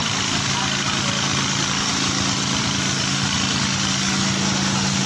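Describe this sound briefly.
Engine of a water-tanker rig running steadily at constant speed, with the even hiss of water jetting from a hose onto the road.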